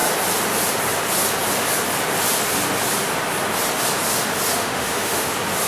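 A chalkboard being wiped clean with a blackboard duster: a steady rubbing scrape in repeated back-and-forth strokes.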